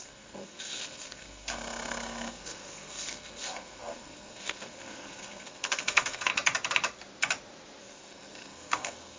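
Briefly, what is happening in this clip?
Keys typed on a TRS-80 Model 4D keyboard: scattered clicks.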